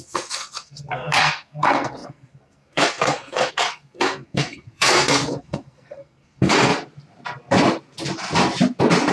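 A run of short rustling and handling noises, a dozen or so brief bursts with gaps between them, as trading cards and their plastic and cardboard packaging are sorted by hand.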